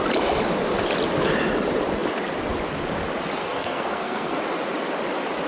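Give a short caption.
River current flowing steadily.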